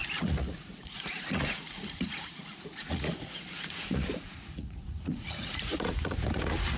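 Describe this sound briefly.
Angler reeling in under heavy load in a plastic fishing kayak: irregular knocks and rustles from the reel and kayak, with water sounds around the hull.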